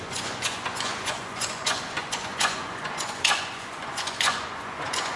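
Hand-pumped hydraulic shop press working to push a Ford Fiesta wheel bearing out of its hub carrier: a run of irregular metallic clicks and clacks, about three a second, as the press is pumped and the bearing is loaded.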